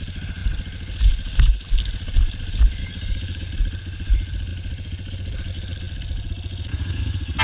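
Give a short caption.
Honda CRF230 dirt bike's single-cylinder four-stroke engine running at low revs.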